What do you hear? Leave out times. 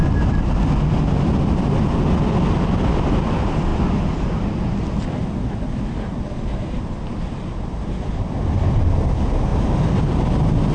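Surf breaking on a boulder and pebble beach, the noise swelling and easing as waves surge in, with wind buffeting the microphone.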